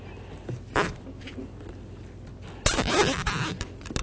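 Nylon zip ties being pulled tight around a shock absorber's protective dust boot, ratcheting through their locks: a short zip about a second in and a longer, louder zip near three seconds.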